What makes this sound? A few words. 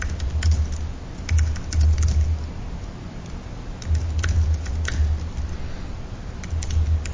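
keyboard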